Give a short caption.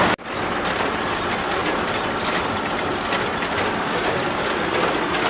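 Water-well drilling rig's engine and machinery running steadily and loudly.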